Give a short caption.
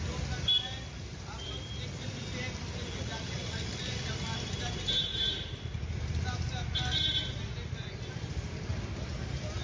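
Royal Enfield motorcycles idling together in a large group, a steady low engine rumble mixed with street traffic.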